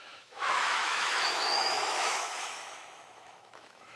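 A man's long, loud exhale, a breathy rush beginning about half a second in and fading away over the next three seconds. It is breathed out into the effort of a strap-assisted leg stretch.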